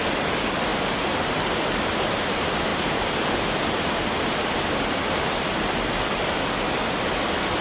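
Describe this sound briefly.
Water of a cascading waterfall rushing steadily over rocks, an even rush with no change.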